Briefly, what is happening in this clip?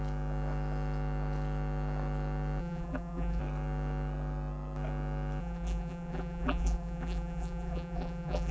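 Air conditioner running with a steady hum made of several fixed tones. Over it come close mouth sounds of chewing and biting as fried round scad and rice are eaten by hand.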